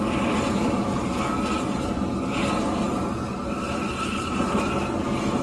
Soundscapes > Nature
Veva flame weeding 05/01/2023
rural-life, farm, flame-weeding